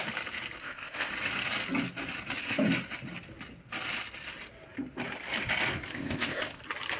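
Plastic snack wrappers crinkling and rustling as a hand rummages through packets of biscuits, in irregular spells with short breaks.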